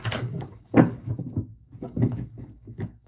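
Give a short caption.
Tarot cards being shuffled by hand.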